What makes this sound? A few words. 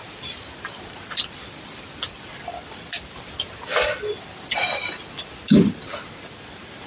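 chewing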